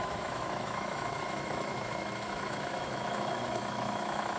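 Yamata FI900 household sewing machine running steadily at speed to wind a bobbin, its handwheel pulley knob pulled out to disengage the needle. The motor hum starts up at the very beginning and then holds even.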